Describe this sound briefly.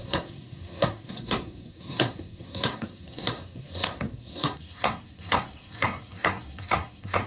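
Chef's knife slicing a carrot into rounds on a bamboo cutting board.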